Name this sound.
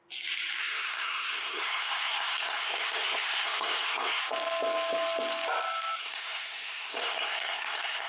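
frying food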